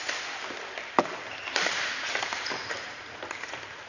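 Floorball sticks striking a plastic floorball in shots on goal: sharp cracks, the loudest about a second in and another half a second later, ringing in a sports hall.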